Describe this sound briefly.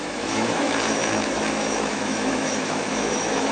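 EAVision J100 agricultural spray drone's rotors running under a full payload, a steady propeller hum with a faint high whine as it hovers and climbs.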